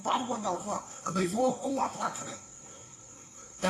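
A man speaking, with a pause of about a second near the end, over a steady high-pitched tone that runs underneath throughout.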